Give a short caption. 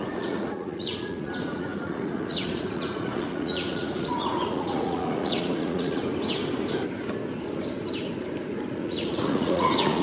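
Outdoor ambience.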